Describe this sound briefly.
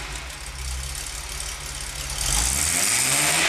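Datsun 240Z's 2.4-litre L24 inline-six engine pulling under load.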